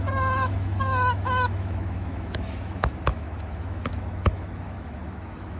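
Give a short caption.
Brown hens clucking.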